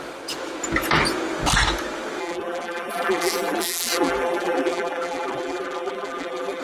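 Ultenic T10 Elite robot vacuum running with a steady hum. Two sharp knocks come about a second and a half and one and a half seconds in, and a short hiss about three and a half seconds in.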